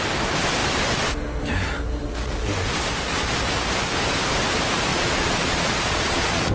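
FM radio receiver hiss with no signal. It is broken twice, about a second in and again near the end, by brief meteor-scatter pings: the hiss drops out for about a second and a distant FM broadcast station's audio comes through faintly.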